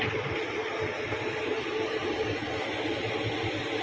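Steady background hum of room noise, with no distinct events.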